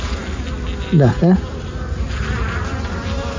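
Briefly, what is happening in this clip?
Honeybees buzzing steadily around an open hive.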